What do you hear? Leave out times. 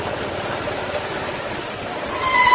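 Steady engine and road noise of a motorcycle ridden along a dirt road.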